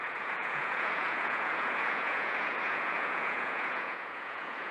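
Large crowd applauding, coming up quickly and easing off slightly after about four seconds.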